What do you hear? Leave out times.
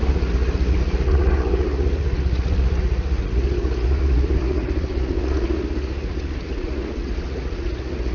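Steady rush of river water, with a low rumble of wind on the microphone.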